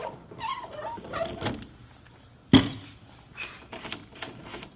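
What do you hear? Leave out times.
Seized truck-topper T-handle lock being worked loose.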